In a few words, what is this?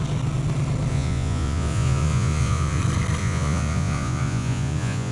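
diesel locomotive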